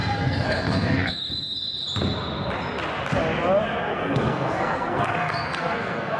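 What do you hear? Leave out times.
Basketball game in an echoing gymnasium: a ball bouncing on the hardwood court under shouting and chatter from players and spectators.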